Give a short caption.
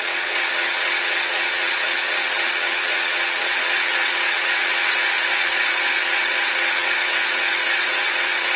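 Metal lathe running steadily with a whine of several fixed tones and a hiss while a cutting tool turns down a thin, springy drill-rod pin held in a four-jaw chuck.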